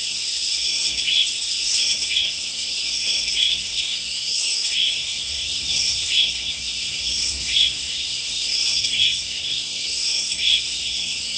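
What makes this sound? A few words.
insects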